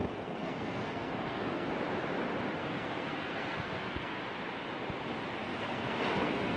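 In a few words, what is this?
surf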